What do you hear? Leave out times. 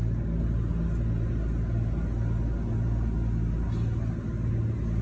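Boat engine running steadily under way, a loud low drone.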